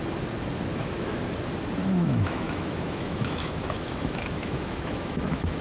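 Insects chirping in a steady, rapid high pulse. A few faint clicks come from hand tools, likely the crimp tool being lined up on the connector pin, and a brief low falling hum sounds about two seconds in.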